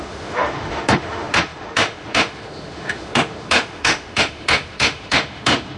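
Hand hammer striking a wooden packing crate. Four blows about half a second apart, a short pause, then a faster run of about seven blows, roughly three a second.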